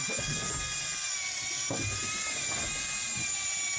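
Miya Command X4 electric fishing reel winding in line with a steady high-pitched motor whine, its pitch wavering slightly as it works against the weight of a big fish on a deep drop.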